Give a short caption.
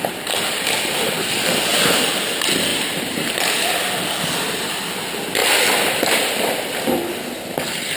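Ice hockey play at close range: skate blades scraping and hissing on the ice, with several sharp clacks of sticks and puck spread through it, and players' voices in the background.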